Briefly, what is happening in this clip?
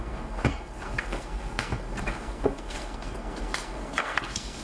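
Tarot cards being shuffled by hand, overhand, a dense rapid patter of card edges clicking and slapping against each other with paper rustle.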